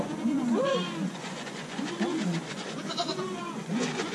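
Goats bleating, about five wavering calls in a row, some overlapping, with a quavering tremble in several of them.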